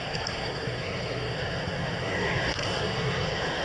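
Steady murmur of a ballpark crowd, with one sharp crack of a wooden bat hitting the pitch about three-quarters of the way through.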